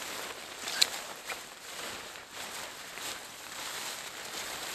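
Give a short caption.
Tent fabric and groundsheet rustling and crinkling as a tent is unpacked and spread out.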